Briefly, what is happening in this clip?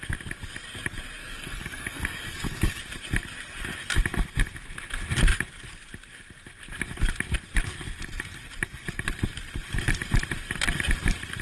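Trek Remedy full-suspension mountain bike rattling and knocking down a rocky dirt trail at speed, with tyre noise and wind on the microphone. It starts quiet.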